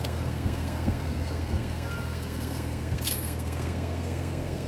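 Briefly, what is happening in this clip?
Ford 4000 tractor engine running steadily under load as it drags a timber-and-steel grading beam over a gravel farm road.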